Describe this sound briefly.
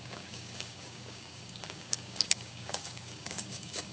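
Cast-iron Dutch oven being hung from a campfire tripod's chain.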